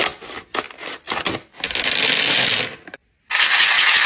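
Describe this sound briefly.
Candy packaging crinkling and tearing, scissors cutting open a plastic bag of M&M's, and hard-shelled candies clattering onto a wooden tray, in short separate bursts with brief pauses between them.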